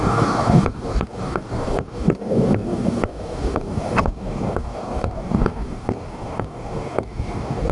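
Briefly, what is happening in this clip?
Underwater sound in a swimming pool.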